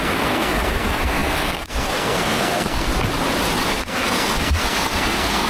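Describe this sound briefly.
Steady rush of flowing stream water, with low rumbling gusts of wind on the microphone now and then.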